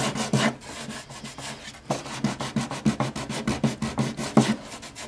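400-grit sandpaper on a hand block rubbed in quick back-and-forth strokes over the paper-covered back of an archtop guitar, knocking down the ridges of the creases. The strokes stop shortly before the end.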